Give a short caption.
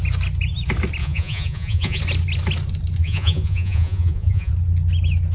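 Newly hatched ducklings peeping: many short, high chirps in quick runs, over a steady low hum.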